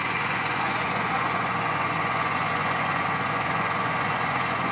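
Honda portable inverter generator running steadily, a constant engine hum.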